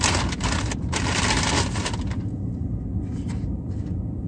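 Crinkling and rustling of fast-food takeout packaging being handled, busiest in the first two seconds and then fainter, over a steady low rumble.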